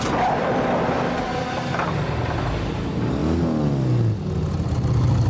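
Vehicle engines running: a car driving, then a motorcycle engine revs up and back down about three and a half seconds in and settles into a low, steady throb.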